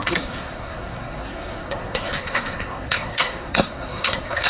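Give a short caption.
Sharp metallic clicks and clinks in three short clusters as a Petromax HK500 pressure lantern is handled and its pump knob worked.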